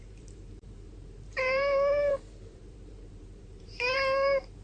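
Domestic cat meowing twice in a cute voice, each meow short and clear, the second about two seconds after the first: a hungry cat asking for food.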